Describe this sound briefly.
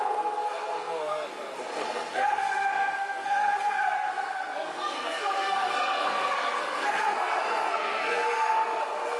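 Players and coaches shouting and calling during a water polo game, their voices echoing in an indoor pool hall, with a few short high steady tones among them.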